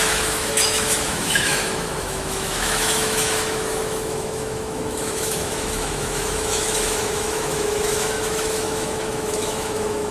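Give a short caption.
Steel rebar mill machinery: a steady hum under a noisy factory din, with scattered clanks and rattles of scrap metal.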